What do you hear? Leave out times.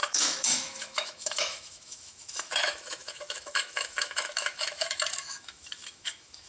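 Metal clinks and clanks of a hand tool and loose bolts as the aluminium left crankcase cover of a Honda XR70R is worked free.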